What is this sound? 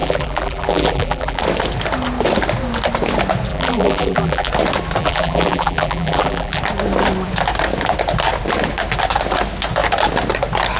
The full procession for Her Late Majesty, Queen Elizabeth II, as they march down the Long Walk towards Windsor Castle on 19th September 2022. Raw and unedited, including sounds of marching soldiers, trotting horses, a marching band, applause from the crowd, and distant cannon fire every minute. The vehicle carrying The Queen's coffin drives past at around 5:40, roughly 3 meters from the microphone.
An example of how you might credit is by putting this in the description/credits:
The sound was recorded using a "Zoom H6 (MS) recorder" on 19th September 2022.